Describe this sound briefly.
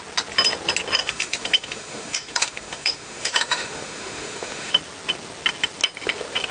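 Clutch plates in a Honda CBR1000F clutch basket clicking and scraping as they are prised loose by hand and with a pick: irregular light metallic clicks in clusters, with a few sharper clacks.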